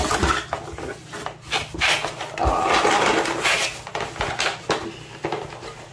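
Unboxing handling sounds from a diamond painting kit box and its plastic-wrapped contents: scattered knocks and clicks with rustling, the sharpest knock about two seconds in.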